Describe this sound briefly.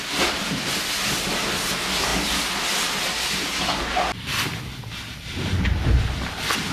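Strong wind blowing against a mountain hut, a steady rushing hiss.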